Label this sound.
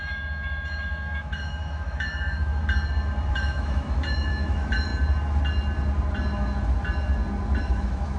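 crossing bell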